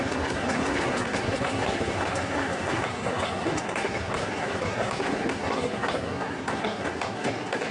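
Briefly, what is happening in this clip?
Amtrak passenger train cars rolling past close by, their steel wheels clicking over rail joints in a rapid clickety-clack over steady rolling rumble.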